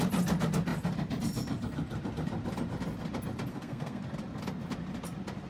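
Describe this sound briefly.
GWR Hall class 4-6-0 steam locomotive Foremark Hall working hard on the approach, its two-cylinder exhaust beating in a quick, even rhythm. The beats grow louder to a peak as the engine passes.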